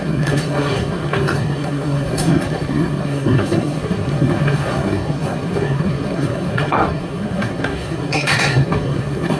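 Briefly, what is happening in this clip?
Indesit IDC8T3 condenser tumble dryer running: a steady low motor and fan hum with the drum turning, broken by irregular clicks and knocks from the load tumbling inside the drum.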